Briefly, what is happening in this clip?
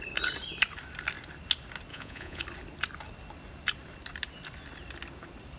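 Grilled crayfish shell cracking and snapping as it is peeled apart by hand, mixed with chewing and sucking at the meat: irregular sharp cracks and clicks, some in quick clusters.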